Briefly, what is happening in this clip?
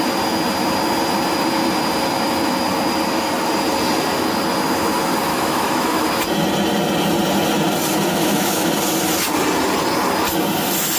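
An Electrolux Supercyclone 2100 W vacuum cleaner, its motor freshly overhauled, switched on straight at full power.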